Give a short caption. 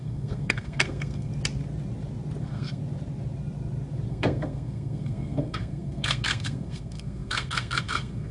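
Scattered sharp clicks and taps over a steady low hum, ending in a quick run of about five clicks.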